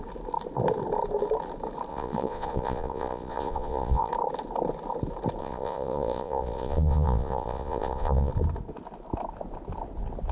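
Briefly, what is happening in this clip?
Muffled underwater sound from a camera below the surface: low gurgling and rumbling of water with scattered small clicks.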